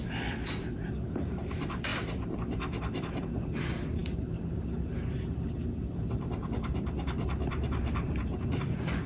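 A coin scratching the coating off a scratch-off lottery ticket in quick, repeated strokes. The coating is hard to scratch and takes a lot of effort.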